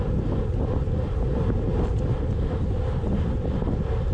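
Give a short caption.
Wind blowing over a bicycle-mounted camera's microphone while riding, a steady low rumble.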